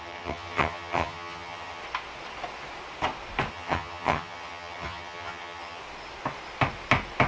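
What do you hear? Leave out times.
Handheld cordless power tool run in two short bursts.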